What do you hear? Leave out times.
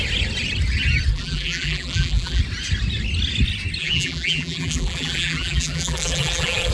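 A flock of wild budgerigars chirping as it wheels overhead: many small, high calls overlapping in a continuous chatter, with a low, uneven rumble underneath.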